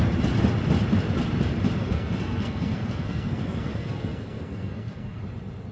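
Freight wagons of a slow goods train rolling along the track, their wheels clacking over rail joints, growing steadily fainter as the train draws away.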